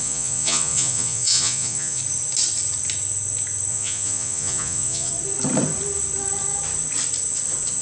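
Steady high chirring of crickets, with a metal spoon clinking sharply against a ceramic plate three times while rice porridge is scooped and eaten.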